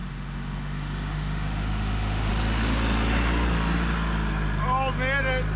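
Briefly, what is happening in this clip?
Gas golf cart engine running under throttle as the cart spins and slides through snow.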